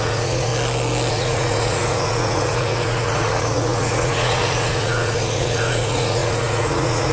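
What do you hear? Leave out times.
Electric toothbrush running with a steady hum.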